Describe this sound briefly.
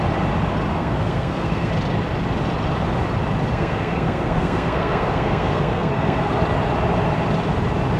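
Airbus A320 jet engines running as the airliner taxis onto the runway and begins its takeoff roll.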